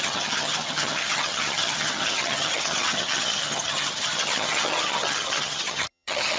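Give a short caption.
Hailstorm: hailstones pelting the ground, a dense, steady clatter of countless small impacts mixed with the rush of rain.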